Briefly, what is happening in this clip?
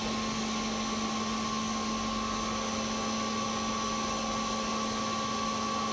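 CNC machine running steadily: an unchanging mechanical hum with a low tone and a thinner high whine above it.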